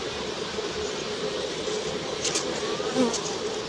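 Honeybees buzzing steadily around an open hive, a faint even hum. A few light clicks in the second half as wooden comb-honey section frames are handled.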